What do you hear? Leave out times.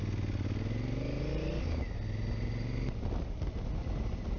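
Honda Africa Twin CRF1000L parallel-twin motorcycle riding at road speed.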